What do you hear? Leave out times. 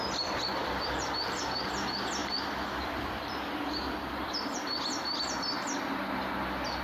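Small birds chirping: many short, high notes that fall in pitch, repeated in loose runs over a steady outdoor background hiss.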